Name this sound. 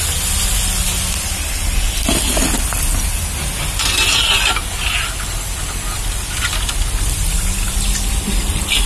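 frying oil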